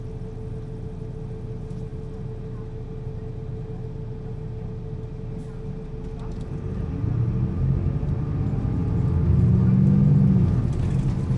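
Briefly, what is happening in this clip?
MAN NL 223 city bus's diesel engine running at a steady idle with a constant whine.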